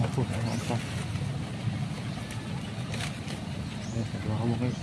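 Steady low hum with a few short clicks in the first half and a brief faint voice about four and a half seconds in.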